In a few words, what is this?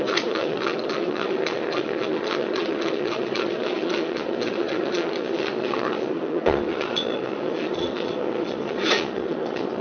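clatter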